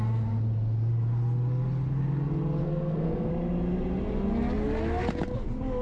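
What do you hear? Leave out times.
Car engine heard from inside the cabin while driving on a racetrack.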